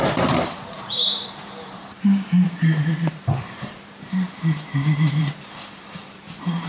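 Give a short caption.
Kitchen handling sounds: scattered taps, knocks and short scrapes as a bowl of risen yeast dough is scraped out onto a floured board and the dough is handled.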